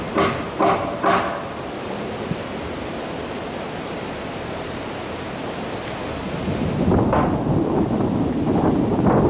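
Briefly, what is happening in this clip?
Hammer driving nails into wooden board siding.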